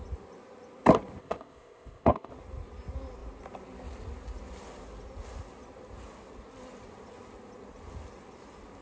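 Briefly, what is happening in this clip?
Honey bees buzzing steadily in a mass as they are shaken from a package into a hive.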